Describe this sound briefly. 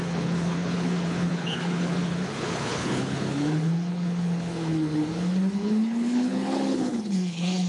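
Lamborghini Aventador's V12 engine running at low speed and being revved, its pitch dipping and rising in repeated blips.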